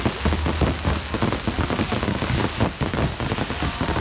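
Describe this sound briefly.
Aerial fireworks bursting.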